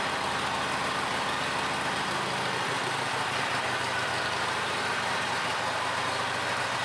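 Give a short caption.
Harley-Davidson SuperLow's air-cooled V-twin engine starting.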